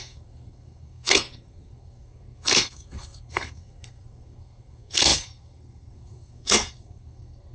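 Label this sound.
slime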